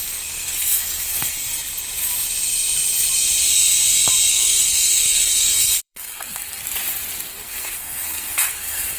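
Steady high-pitched buzzing of forest insects, with a few faint clicks from twigs and leaf litter being handled. The buzzing drops away abruptly about five and a half seconds in, leaving fainter forest sounds.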